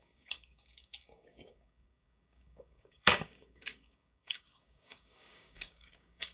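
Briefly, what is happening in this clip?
A person chewing pan-fried dumplings close to the microphone: irregular wet clicks and smacks of the mouth.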